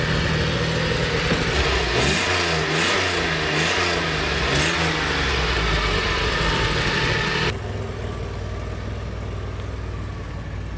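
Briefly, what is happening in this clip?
1981 DeLorean DMC-12's 2.8-litre fuel-injected V6 running through its dual exhaust, revving up and down. The sound changes abruptly between several takes.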